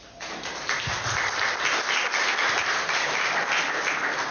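Audience applauding, starting about half a second in and tailing off at the end.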